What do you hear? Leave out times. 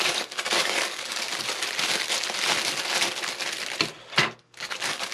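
Clear plastic bag crinkling and rustling as it is pulled off a plastic toothbrush holder and its tray.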